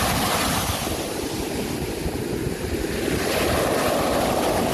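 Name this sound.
ocean waves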